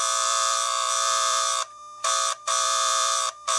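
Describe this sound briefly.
Miniature field-coil speaker from an American Flyer locomotive, its field coil energised by AC track power, sounding a loud, buzzy 600-cycle whistle tone with track-power hum. It sounds in separate blasts.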